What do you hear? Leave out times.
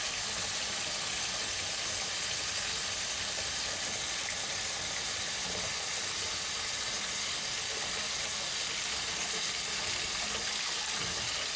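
Kitchen tap running a steady stream of water onto a bathing African grey parrot and into a stainless steel sink.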